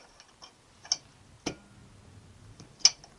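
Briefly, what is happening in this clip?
Small metal parts of a classic Mini's clutch master cylinder clicking and tapping against each other and the cylinder body as the spring, piston and pushrod are fitted back into the bore by hand. The clicks come irregularly, a dozen or so.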